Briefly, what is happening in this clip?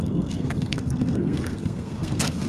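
Wind buffeting the microphone in a steady low rush.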